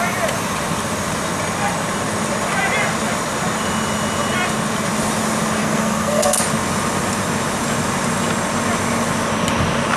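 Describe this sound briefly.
Fire engine running steadily with a low, even hum, under faint voices, starting after a brief moment of silence.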